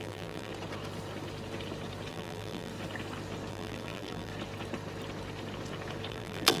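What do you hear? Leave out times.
Pans of food bubbling and boiling on a gas hob, a steady even hiss with a faint hum beneath.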